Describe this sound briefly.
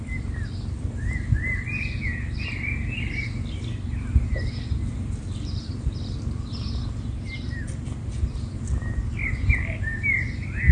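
Small birds chirping in short repeated calls over faint outdoor background noise.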